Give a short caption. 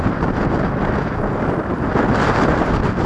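Wind rushing over the microphone of a camera riding on a moving mountain bike, steady throughout, with tyres crunching and small knocks and rattles as the bike rolls over a stony dirt trail.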